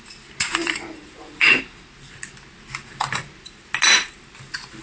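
Hard plastic clicks and clatter as the caps come off a camera lens and body and are set down on a desk. There are a few small clicks, and the loudest knocks come about one and a half and four seconds in.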